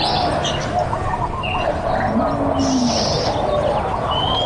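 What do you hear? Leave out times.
Forest birds singing: short high chirps and brief rising whistles.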